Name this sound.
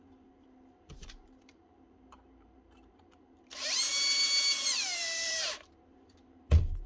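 power tool motor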